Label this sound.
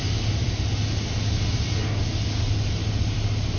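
dog chewing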